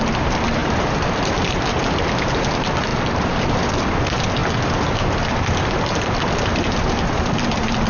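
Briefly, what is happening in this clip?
Wet, heavy snowfall pattering steadily with irregular small ticks of flakes and meltwater drips landing, like light rain.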